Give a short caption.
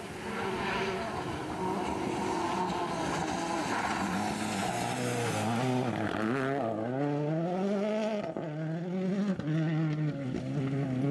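Rally cars flat out on a gravel stage, engines repeatedly revving up and dropping back with each gear change. In the first part the car is a Mitsubishi Lancer Evolution with its turbocharged four-cylinder.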